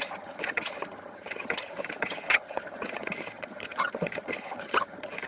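Hands and a small metal wrench working at a brake master cylinder: irregular light clicks, taps and scrapes.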